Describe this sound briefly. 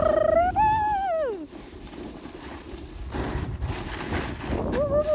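Wind rushing over a phone microphone and a snowboard sliding over packed snow, with a steady low rumble.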